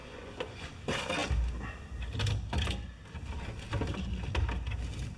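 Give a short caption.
Hard plastic parts of a Fisher-Price parking garage toy knocking and clattering as they are handled and moved, with a few sharp clicks scattered through.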